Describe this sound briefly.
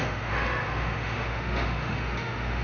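Steady hum of an electric fan.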